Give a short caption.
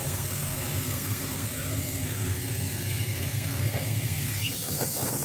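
The steam blower on a wood-fired fire-tube boiler has been opened and is hissing steadily as steam jets up the stack, forcing draft through the firebox.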